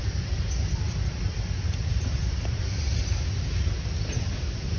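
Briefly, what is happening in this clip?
Steady low rumble of outdoor background noise, with a faint high-pitched hiss carrying short blips and a few sharp clicks.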